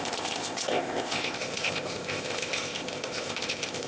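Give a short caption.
Fast typing on a slim computer keyboard: a continuous run of light key clicks, with a few sharper, louder taps among them.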